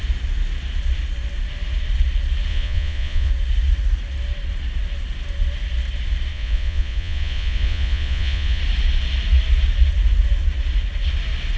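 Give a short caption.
Wind buffeting the camera microphone in a heavy, steady rumble, over the hiss of skis sliding on a groomed snow track that swells and fades as the skier moves.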